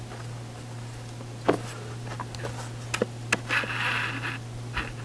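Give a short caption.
Scattered light clicks and a brief rustle from metal bracelets handled on a wrist.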